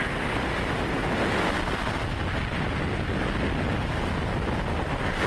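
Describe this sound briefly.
Freefall airflow buffeting the camera's microphone.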